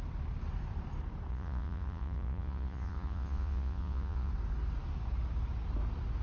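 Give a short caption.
Low, steady engine rumble.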